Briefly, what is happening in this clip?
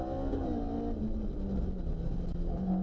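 Ford Escort RS1800's Cosworth BDA twin-cam four-cylinder engine, heard from inside the cockpit, driven hard on track with its pitch rising and falling through the gear changes.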